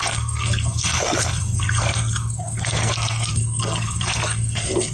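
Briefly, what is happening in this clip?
Hands groping and splashing through shallow muddy water while feeling for fish in the mud, with many short, irregular splashes and sloshes.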